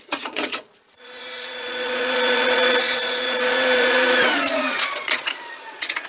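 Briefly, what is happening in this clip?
Table saw running and ripping larch board, a steady motor hum under the cutting noise.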